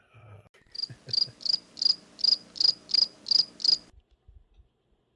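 A cricket chirping, nine high chirps at about three a second, which stop abruptly near the end.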